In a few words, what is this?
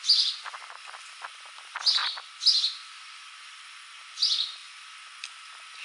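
house finch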